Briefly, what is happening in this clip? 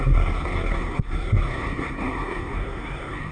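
Dirt bike engine running steadily on a rough trail ride, picked up by a camera on the rider.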